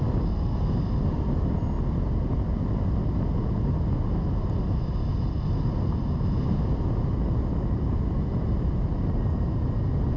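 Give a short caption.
Steady rush of airflow buffeting the microphone of a camera mounted on a rigid-wing hang glider in flight, heaviest in the low end.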